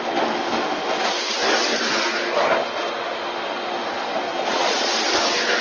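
Miele Complete C2 Powerline 1600-watt canister vacuum cleaner running on its rug setting, one of its lower power settings, with the floor head pushed over a rug sucking up grit and bits of paper. It is quite loud, a steady rushing hiss that swells louder twice, about a second in and again near the end.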